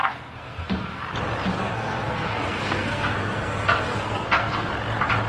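Building-site sound: an engine starts running steadily about one and a half seconds in, a low even hum, with scattered sharp knocks over it.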